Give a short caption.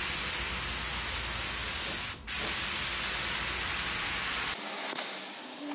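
Gravity-feed spray gun hissing as it sprays a dark finish onto wood in repeated passes.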